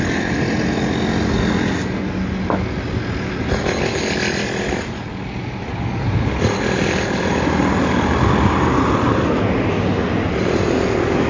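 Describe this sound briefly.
Loud, steady engine noise with no break.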